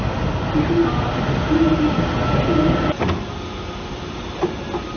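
Taiwan Railways Puyuma Express electric train pulling into an underground station platform: a steady rumble of the train. About three seconds in there is a single clunk, and the sound drops a little after it.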